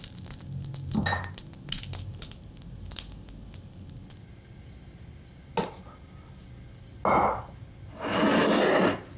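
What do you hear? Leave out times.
Meatball skewers sizzling and crackling on a hot ridged grill pan as they are basted.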